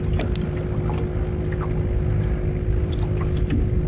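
Small fishing boat on the water: a steady low rumble with a faint constant hum under it, and a few light clicks scattered through.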